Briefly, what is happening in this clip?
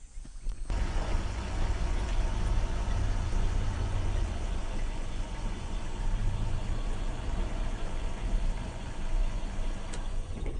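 Open-air field ambience.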